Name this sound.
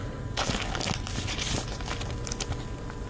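plastic sleeve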